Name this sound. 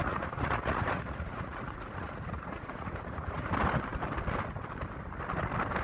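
car wind noise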